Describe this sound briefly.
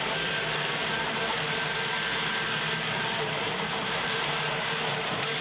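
Liberty Omnivore 2 HP submersible grinder pump running steadily at full flow with little lift, a constant motor hum over the rush of its discharge water pouring into a strainer, as its cutter chews up a leather glove.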